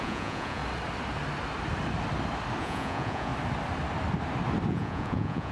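Steady outdoor background noise of road traffic, a continuous hum and rumble with no distinct events.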